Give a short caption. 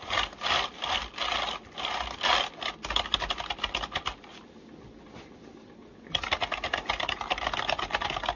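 Computer keyboard keys tapped in quick runs of clicks.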